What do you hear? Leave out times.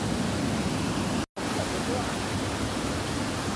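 Waterfall cascading into a rock pool.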